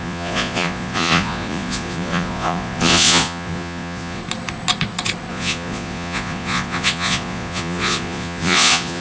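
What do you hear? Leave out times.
Scattered light clicks and taps of metal tweezers working on a smartphone's open chassis.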